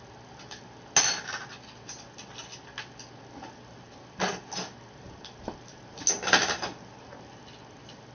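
Plastic Lego bricks clicking and clattering as they are handled and pressed together. Three louder bursts of clicks come about a second in, about four and a half seconds in and about six and a half seconds in, with lighter ticks between.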